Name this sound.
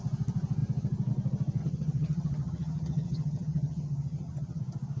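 engine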